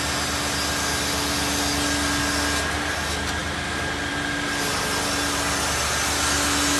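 A steady machine drone: a constant low hum with one held tone over it.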